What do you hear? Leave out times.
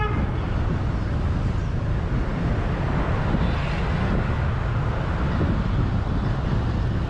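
City street traffic heard from a moving vehicle: a steady rumble of engines and road noise.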